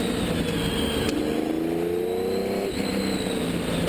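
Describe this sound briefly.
Porsche 917K race car's air-cooled flat-12 engine heard from on board, pulling hard through the gears.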